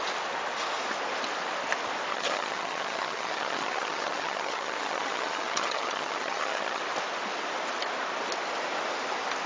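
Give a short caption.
Steady rush of flowing river water, with a few sharp knocks standing out above it.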